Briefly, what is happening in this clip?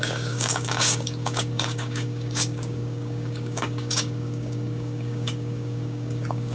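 Cooked crab being eaten by hand: shell cracked and picked apart.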